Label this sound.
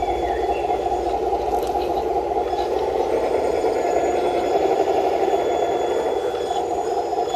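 RC crawler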